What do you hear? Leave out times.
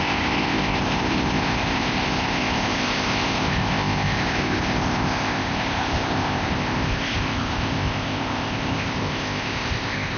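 Road traffic passing on a rain-wet road: tyres hissing through the wet and engines rumbling.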